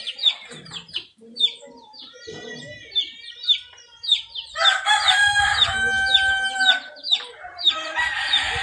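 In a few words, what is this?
rooster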